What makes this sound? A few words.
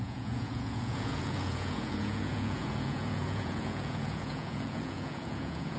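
monster truck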